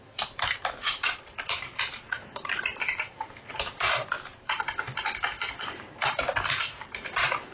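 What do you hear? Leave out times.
Typing on a computer keyboard: runs of keystrokes in short bursts with brief pauses between them.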